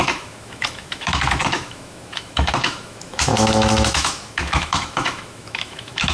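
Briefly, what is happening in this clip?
Typing on a computer keyboard: quick bursts of keystrokes with short pauses between them, typing out a terminal command.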